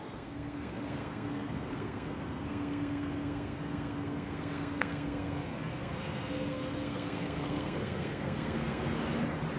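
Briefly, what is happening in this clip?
Jet aircraft engine noise across an airport: a steady wash of sound with a low drone, slowly growing louder.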